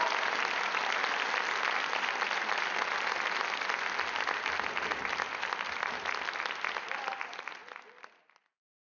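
Audience applauding, a dense spread of clapping that fades away about seven and a half seconds in.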